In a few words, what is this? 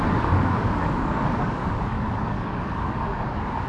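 road traffic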